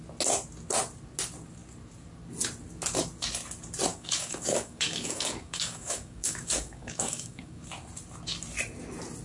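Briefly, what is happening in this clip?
Hands squeezing and folding thick slime.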